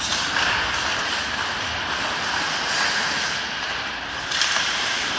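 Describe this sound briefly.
Ice hockey play: a steady scrape of skate blades on ice, broken by several sudden loud scrapes and bangs from skates, sticks and puck.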